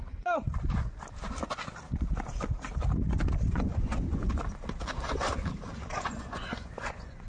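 Several people's footsteps on dry, grassy ground, an irregular run of short steps and scuffs, with a brief vocal sound about half a second in.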